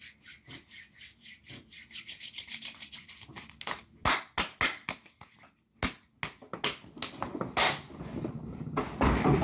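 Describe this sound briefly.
Hands rubbing and slapping together fast and hard.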